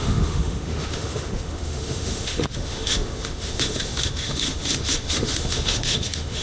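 Fillet knife scraping through a tripletail's tough, scaled skin and along its backbone in a quick series of short strokes, over a steady low rumble of wind on the microphone.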